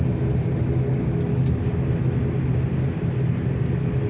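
ATR 72-500's turboprop engines running at taxi power, heard from inside the cabin: a steady low drone with several steady hum tones over it.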